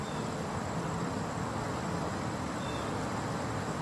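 Steady outdoor background of summer insects, a constant high-pitched drone with no breaks, and one faint short chirp about three seconds in.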